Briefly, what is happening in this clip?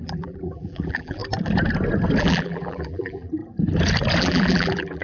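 Scuba regulator breathing heard underwater: each exhale sends a burst of bubbles rushing and gurgling past the microphone.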